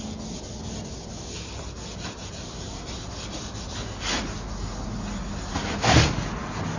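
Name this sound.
oil rubbing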